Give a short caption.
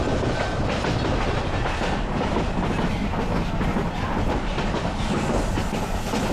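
Narrow-gauge train coach rolling along with a steady rumble and the clickety-clack of its wheels over rail joints.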